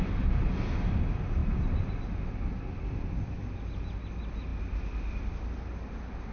Yangmei City, Taoyuan County - Train traveling through
Train traveling through, Sony PCM D50 + Soundman OKM II